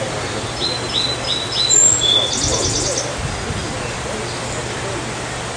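Small birds calling: a run of four short, quick falling chirps about half a second in, then a sharper high chirp and a fast rattling trill around the middle.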